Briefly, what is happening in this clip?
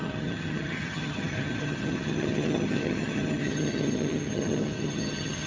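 A freight train led by GE diesel locomotives rolling past with continuous wheel and rail noise.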